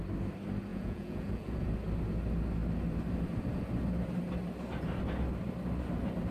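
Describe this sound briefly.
Inside the cabin of a moving coach bus: a steady low engine drone with road noise.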